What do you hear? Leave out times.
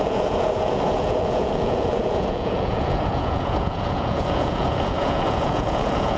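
Unpowered speed trike coasting fast downhill on asphalt: a steady, loud roar of its wheels rolling on the road, mixed with rushing wind.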